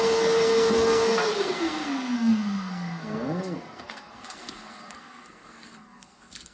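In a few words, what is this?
electric motor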